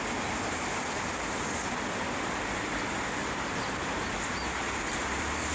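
Steady outdoor background noise with a low rumble that grows a little louder near the end, and a few faint, high bird chirps.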